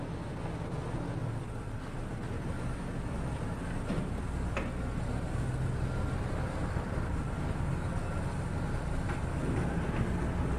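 Car engine running low and steady as the car edges forward, with a few faint clicks along the way.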